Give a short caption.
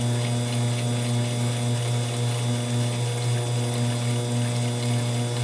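Sherline mill's spindle motor running steadily with a hum, turning a coaxial centering indicator.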